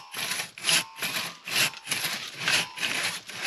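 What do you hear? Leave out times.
Hand crosscut saw cutting through a downed log.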